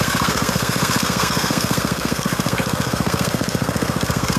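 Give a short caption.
Small petrol engine of the water pump feeding a high banker, running steadily at an even speed.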